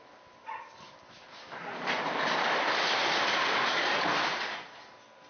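A vehicle passing by, its noise swelling up over about a second and a half, then fading away about five seconds in.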